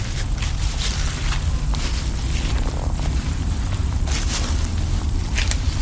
path of seasons, july meadow, piramida - tall grass lying, walking